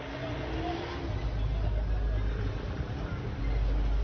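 A steady low rumble with people's voices talking in the background; the rumble is loudest near the end.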